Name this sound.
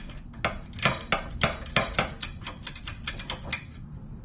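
exhaust pipe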